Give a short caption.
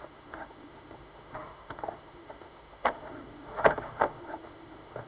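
Light clicks and knocks of a metal drive-unit bracket and pulley being fitted by hand onto an RS800 CVT transaxle.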